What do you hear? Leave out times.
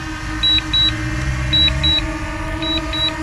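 DJI Mini 2's propellers humming steadily as the drone descends and hovers just above the ground during an automatic landing, the pitch wavering briefly a few times. Over it.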